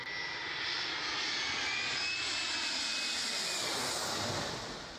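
Jet airliner engines as the plane passes low directly overhead: a loud rush of jet noise with a high whine. It swells about half a second in, holds, and fades near the end.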